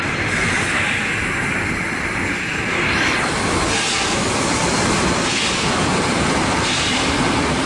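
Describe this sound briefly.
Victorian Railways Y-class steam locomotive Y112 passing slowly.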